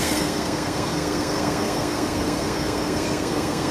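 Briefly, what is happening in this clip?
Steady running noise of machine-shop machinery.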